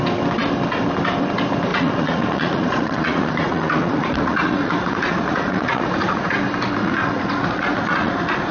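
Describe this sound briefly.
A cocker spaniel's paws and claws tapping on a moving treadmill belt.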